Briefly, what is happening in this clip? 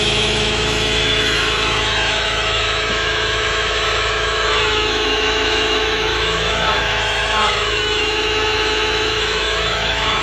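Neo Caliber GT15 RC helicopter's engine and rotors running.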